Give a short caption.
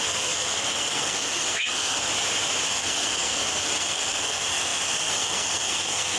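Steady high-pitched hiss of outdoor night ambience.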